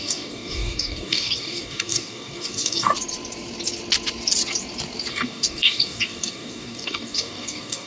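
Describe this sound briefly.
Small clicks, taps and clinks of a bottle and measuring cup being handled over a ceramic bowl.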